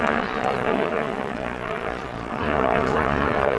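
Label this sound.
jet aircraft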